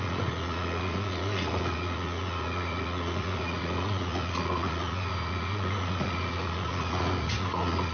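Angel stainless-steel twin-gear juicer running with a steady low hum while fruit is pushed down its feed chute with a wooden plunger. There are a few crackles about halfway through and a sharp click near the end.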